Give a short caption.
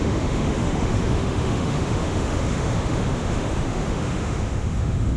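Ocean surf washing over rocks and churning as whitewater: a steady rush of noise.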